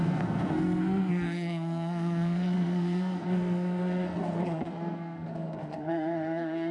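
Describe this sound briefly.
Honda Civic VTi rally car driven hard at speed: its engine revs high and drops back again and again through gear changes and braking, the pitch climbing and falling several times in quick succession.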